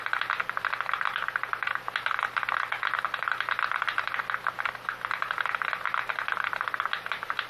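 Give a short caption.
Rapid, continuous clicking and rattling of small plastic mechanical-keyboard parts, with a few short pauses.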